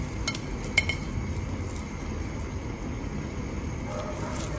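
Tomato broth simmering steadily in a clay pot, with a few light clicks of kitchen tongs about half a second and a second in as they turn and lift the rice fritters.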